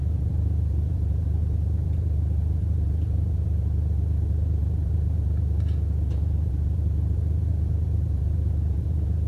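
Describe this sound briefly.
Fire engine's engine running steadily: a low, even rumble that does not change, with a few faint clicks over it.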